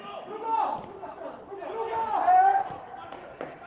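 Voices shouting across a football pitch, with two loud calls about a second and two and a half seconds in over faint background noise, and one sharp knock near the end.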